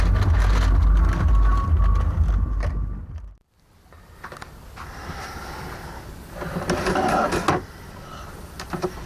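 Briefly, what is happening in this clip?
A camper's hinged window being unlatched and pushed open: scattered clicks and knocks from the plastic latches and frame over a steady faint hiss.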